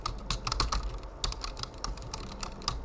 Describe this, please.
Sound effects > Objects / House appliances
CMPTKey-Blue Snowball Microphone, CU Typing Nicholas Judy TDC
Typing on a keyboard.
Blue-Snowball, Blue-brand, type, foley, keyboard